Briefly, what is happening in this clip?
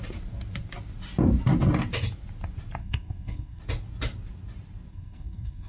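Clinks, scrapes and knocks of metal parts being handled: the gear plate with its two shafts and toothed gears from an old Babcock milk-fat tester being worked out of its iron housing and turned over in the hand.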